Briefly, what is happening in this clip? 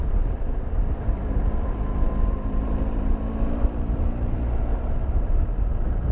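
Triumph Tiger Explorer 1200's three-cylinder engine heard from on board while riding. The engine note rises several times as the bike pulls through the gears, over a steady low rumble.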